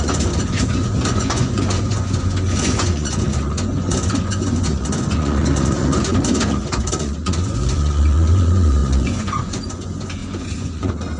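A loaded truck's engine running as the truck moves slowly, heard from inside the cab, with a steady low drone and frequent rattles and knocks. The engine note swells for a second or so about seven and a half seconds in.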